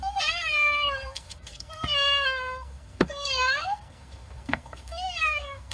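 Meowing: four drawn-out meows, each about a second long, the third dipping and rising at its end. A couple of faint clicks come between the calls.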